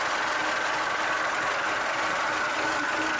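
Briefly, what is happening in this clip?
IFA W50 truck's four-cylinder diesel engine idling steadily.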